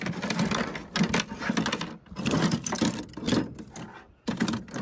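Mixed scrap (brass pipe fittings, wire, plastic valves) clattering and rattling in a plastic bucket as a hand digs through it, in irregular bursts with a brief pause near the end.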